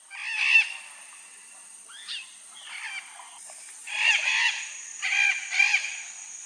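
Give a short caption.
Parrots squawking.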